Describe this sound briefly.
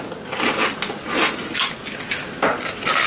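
A thin sheet of ice being bitten and chewed.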